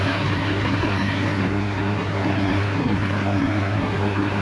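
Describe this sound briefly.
Steady low machine hum under an even rush of background noise, unchanging throughout.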